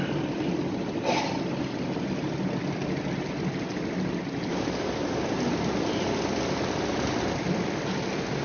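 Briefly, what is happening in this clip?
Several electric pedestal and table fans running together: a steady whir of motors and blades.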